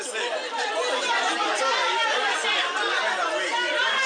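A crowd of people talking over one another at once, many overlapping voices without one clear speaker.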